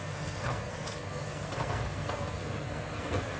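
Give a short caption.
Komatsu hydraulic excavator's diesel engine running as the machine travels on its crawler tracks, with scattered clanks from the steel track links.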